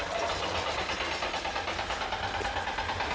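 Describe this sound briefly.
Steady low rumble of wind on the microphone while moving along a rocky trail, with a fast, even pulsing running through it.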